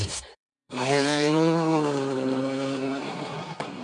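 Rally car engine running hard at high revs, loud and fairly steady in pitch, easing a little toward the end. There is a single sharp click just before the end.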